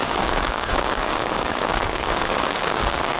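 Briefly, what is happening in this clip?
Steady rain falling, an even hiss throughout, with intermittent low rumbles underneath.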